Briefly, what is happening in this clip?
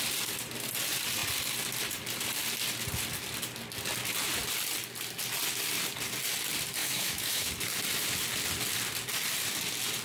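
Clear plastic clothing bags crinkling and rustling as they are handled, in an uneven run of crackles.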